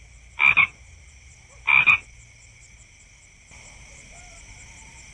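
A frog croaking: two short, sharp double-note calls about a second apart. A steady high insect trill starts about two thirds of the way in.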